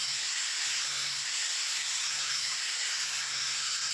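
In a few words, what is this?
angle grinder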